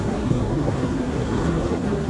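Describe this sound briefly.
Sea surf washing on the beach, a steady wash of noise, with wind buffeting the microphone.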